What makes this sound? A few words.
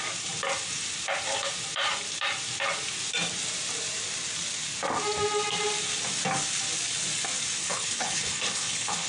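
frying onions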